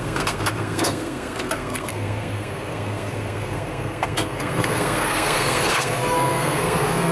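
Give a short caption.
John Deere 7930 tractor's engine running steadily, heard from inside the cab, its pitch shifting a couple of times.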